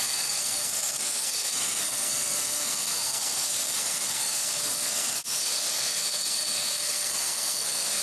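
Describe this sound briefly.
Plasma torch of a Ficep Gemini CNC table cutting metal plate: a loud, steady hiss with a thin high whine.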